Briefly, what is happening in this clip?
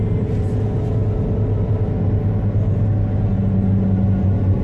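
Steady engine and road noise heard inside the cabin of a car driving at highway speed, a constant low hum.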